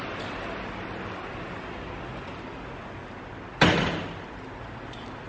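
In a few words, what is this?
knock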